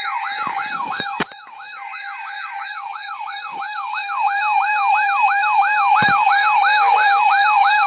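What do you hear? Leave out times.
NOAA weather alert radio sounding its alarm for a severe thunderstorm warning.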